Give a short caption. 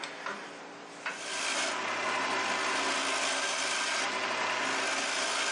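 A bowl gouge cutting the inside of a wooden bowl spinning on a wood lathe.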